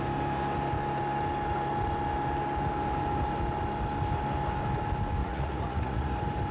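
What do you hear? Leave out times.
Auxiliary engine of a 29-ft Paceship sailboat running steadily under way: a constant hum with a steady high whine over it and a haze of wind and water noise.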